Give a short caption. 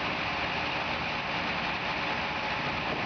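Engine of a large rigging forklift running steadily while it carries a heavy machine, an even, unbroken engine noise.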